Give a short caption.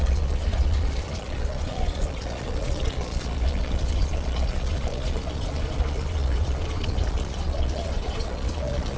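Water trickling and dripping steadily, as into a garden basin, with a low rumble underneath.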